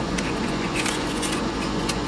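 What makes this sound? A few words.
paper handling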